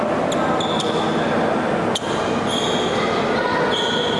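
Basketball game in an echoing gym: a steady din, several short high squeaks of sneakers on the court floor, and one sharp bounce of the basketball about two seconds in.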